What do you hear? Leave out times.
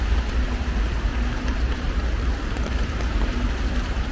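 Heavy rain pattering on an umbrella, many drops ticking at once over a steady low rumble.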